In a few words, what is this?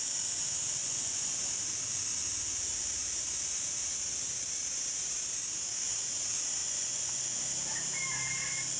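cicada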